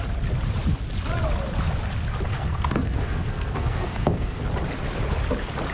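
Wind rumbling on the microphone over the steady wash of water around an outrigger canoe being paddled, with a few short splashes from the paddle strokes.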